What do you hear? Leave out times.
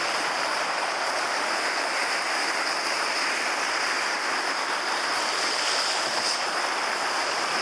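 Rushing, breaking water of a river playwave churning around an open canoe as it surfs, a steady loud wash.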